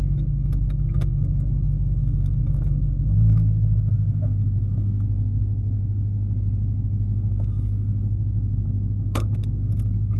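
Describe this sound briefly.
Supercharged 6.2-litre HEMI V8 of a Dodge Hellcat idling steadily, heard from inside the cabin.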